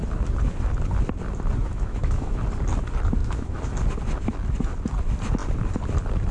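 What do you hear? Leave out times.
Horse's hooves clip-clopping, a run of short knocks, over a heavy low rumble of wind on the microphone.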